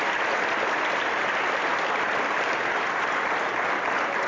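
Audience applauding: many people clapping, a steady, dense clatter that holds at the same loudness.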